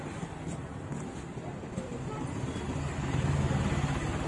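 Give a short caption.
Long knife scraping scales off a large rosy snapper on a wooden block, over a steady background rumble of market and traffic noise.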